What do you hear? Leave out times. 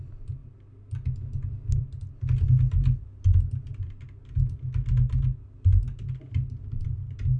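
Computer keyboard keys and mouse buttons clicking irregularly while working in 3D modelling software, with dull low knocks picked up along with the clicks.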